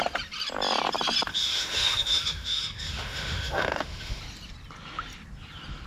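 A small bream splashing and flapping at the water's surface as it is swung in and unhooked, with a quick run of sharp slaps at the start. A bird calls in the background.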